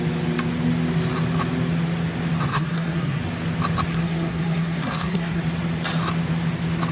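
Carving knife cutting into wood: short scraping cuts, about one or two a second, the loudest about five and a half seconds in. A steady low hum runs underneath.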